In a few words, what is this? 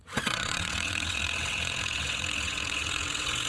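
power tool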